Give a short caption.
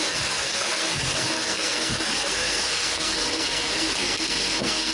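Steady background hiss.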